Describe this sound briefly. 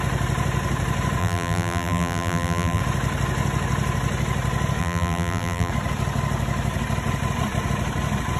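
Aprilia RS660 parallel-twin engine idling steadily in first gear, rear wheel spinning on a paddock stand.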